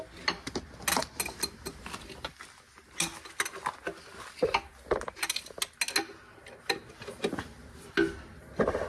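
A wrench working the hub bolts on a Farmall Super M-TA's rear wheel, making irregular sharp metallic clicks and clinks, as the bolts are loosened so the wheel can slide in on the axle.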